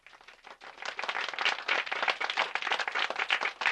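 A small group's applause welcoming a speaker: many hands clapping, swelling over the first second and then carrying on steadily.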